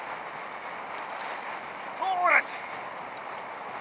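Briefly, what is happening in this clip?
Bicycle rolling fast along a dirt track, with steady wind and tyre noise throughout.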